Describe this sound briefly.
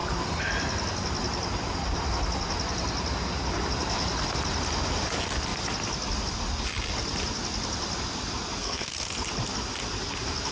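Insects chirring steadily in a high, thin band, with scattered light clicks and taps.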